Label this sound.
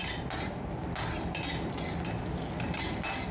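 ladle and pan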